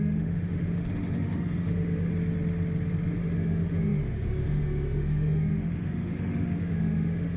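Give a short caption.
Backhoe diesel engine and hydraulics running steadily under digging, heard from the operator's cab.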